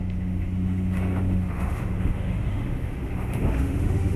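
Jeep Grand Cherokee's engine running steadily at low revs as the SUV crawls down a steep dirt slope, with a few scattered clicks of tyres over gravel and stones.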